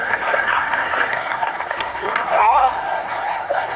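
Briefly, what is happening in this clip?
Several voices calling out at once across an outdoor rugby field during open play, overlapping one another.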